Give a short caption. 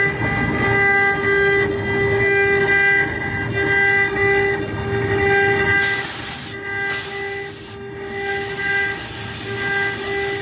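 Water-cooled spindle of a CNC wood router running with a steady high whine and a hiss.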